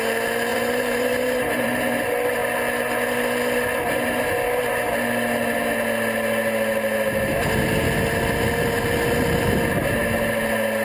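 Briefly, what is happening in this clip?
A sport motorcycle's engine heard from an onboard camera at track speed, its pitch climbing and dropping as the rider accelerates, shifts and rolls off through the corners, over constant wind rush.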